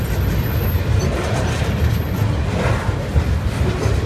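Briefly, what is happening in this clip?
Freight train boxcars rolling past close by: a steady rumble and rattle of steel wheels on the rails.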